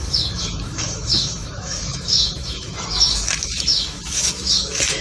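Metal spoon scraping out the flesh and seeds inside a hollowed round courgette as it is turned in the hand, with short high squeaks about once a second.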